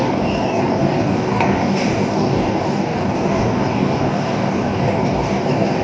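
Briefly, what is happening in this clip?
Steady, loud mechanical rumble with a dense low drone, holding level without a break.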